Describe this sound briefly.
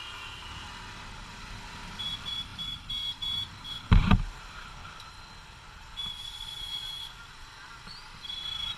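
Bajaj Pulsar 220 motorcycle running as it rides off into road traffic, with a steady low engine hum.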